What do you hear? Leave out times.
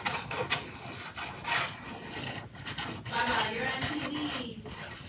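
Bristle paintbrush scrubbing and dabbing on a textured stretched canvas: a run of short, irregular scratchy strokes.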